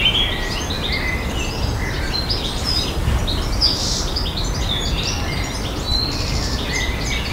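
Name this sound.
bird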